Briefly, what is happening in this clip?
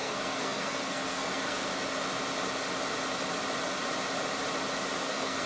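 Hot air rework station blowing steadily from its nozzle: an even rush of air with a few constant humming tones, as it reflows the solder under a QFN chip.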